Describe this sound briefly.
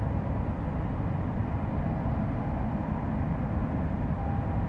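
Steady low rumble of outdoor background noise, even throughout with no distinct events.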